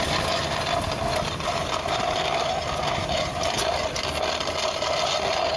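Antique stationary gas engine running steadily, with rattling and clicking from a belt-driven cast-iron corn grinder.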